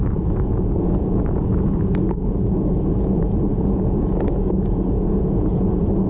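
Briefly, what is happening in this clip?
Steady wind rumble and road noise on a camera riding on a road bicycle climbing at about 20 km/h, with scattered small clicks.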